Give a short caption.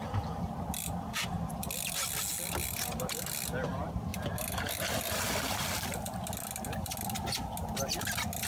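Steady low rumble under scattered light clicks and knocks from fishing tackle on a boat while a hooked kingfish is being played.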